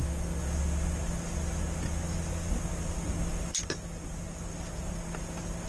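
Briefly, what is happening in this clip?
A steady low hum with a single click.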